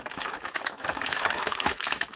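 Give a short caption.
Clear plastic packaging crinkling and crackling, with many sharp, irregular crackles, as gloved hands squeeze and pull at it to get it open.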